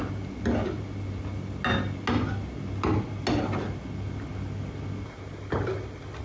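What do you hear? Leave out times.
Steel ladle clinking and scraping against a frying pan as chicken pieces are stirred.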